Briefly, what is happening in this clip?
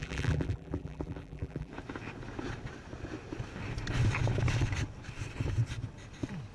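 Close handling noises from a landed summer flounder being held and shifted on wet jetty rock.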